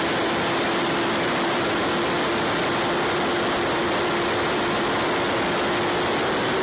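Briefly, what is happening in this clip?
Bixler 3 foam plane's electric motor and pusher propeller running steadily, recorded on board under heavy wind rush.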